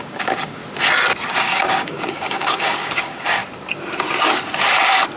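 Stiff white card rustling and scraping under the hands in short bursts, with a couple of light ticks. The longest rustle comes about four and a half seconds in.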